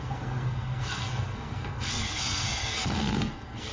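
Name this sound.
cordless drill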